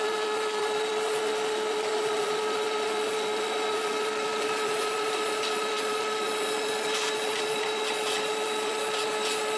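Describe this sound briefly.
Vacuum cleaner running steadily with a constant whine as its nozzle sucks dust off a TV circuit board.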